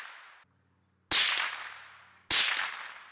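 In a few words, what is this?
rifle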